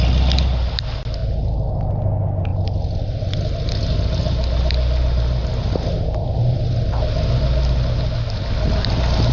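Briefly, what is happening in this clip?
Low, steady engine and exhaust rumble of cars crawling at low speed, with scattered sharp ticks of raindrops on the microphone.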